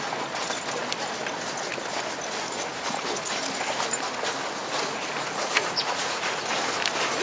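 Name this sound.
horse hooves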